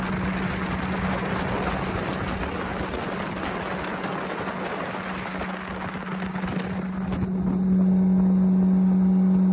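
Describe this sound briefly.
A fishing skiff's outboard motor running at speed with a steady drone, over wind and water rushing past the hull.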